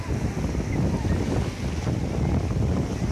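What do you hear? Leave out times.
Shallow surf washing in over wet sand at the water's edge, with wind buffeting the microphone in a loud, steady rumble.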